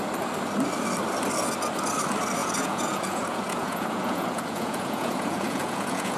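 Model train running along the layout's track: a steady running noise of wheels on rail with faint, irregular ticks.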